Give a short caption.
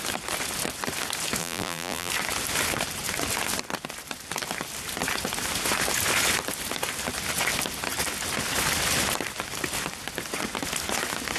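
Rain falling steadily: a constant hiss with many sharp, close drop strikes ticking irregularly over it.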